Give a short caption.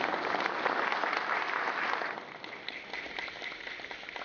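Audience applauding.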